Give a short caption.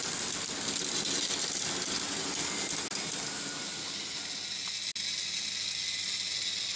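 Märklin H0 model trains running on metal M-track: a continuous rattle of small wheels over the rails with many fine clicks, a hiss and the whir of the locomotive motors.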